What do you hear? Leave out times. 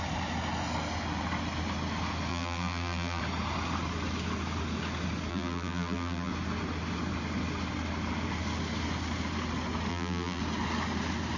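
Fire trucks' diesel engines running steadily at pumping speed, feeding the aerial master streams, a constant low drone.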